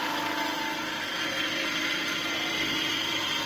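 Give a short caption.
Metal-cutting band saw machine running steadily.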